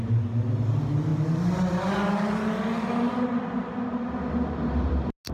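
Dodge Charger SXT's V6 engine and exhaust accelerating, the exhaust note rising in pitch over about three seconds and then holding steady, echoing off the concrete of a parking garage. The sound cuts out for a moment near the end.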